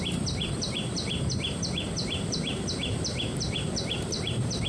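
A bird repeating a short two-note chirp, about three times a second. Each chirp is a higher falling note followed by a lower one, kept very even, over a low rumble of outdoor background noise.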